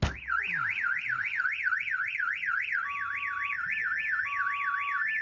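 A hand knocks once on a truck window, and the aftermarket Excalibur car alarm's siren starts at once, warbling rapidly up and down about four times a second. The shock sensor has picked up the knock and triggered the alarm.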